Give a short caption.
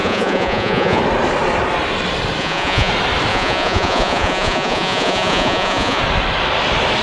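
Oxy-fuel torch flame burning with a steady rushing hiss, heating a tapered roller bearing so it expands and drops off the wheel planetary hub.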